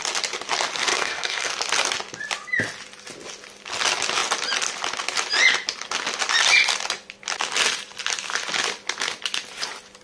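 Small plastic bags of diamond-painting drills crinkling and rustling as they are handled and packed back into the kit's clear plastic packaging, in three bursts with short pauses between.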